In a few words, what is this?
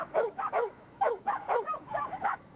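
dog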